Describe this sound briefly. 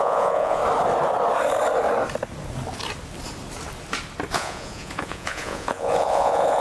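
Skateboard rolling over concrete on bare Hello ABEC 7 bearings with no wheels, a loud, harsh, steady grinding noise, very noisy because only the bearings touch the ground.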